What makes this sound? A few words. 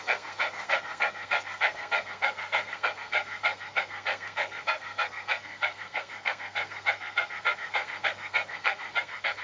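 dog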